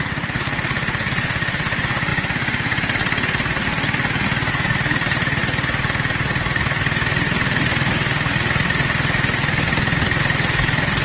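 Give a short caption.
Ride-on 5-inch gauge live-steam train running on the track, a steady mechanical rumble and hiss.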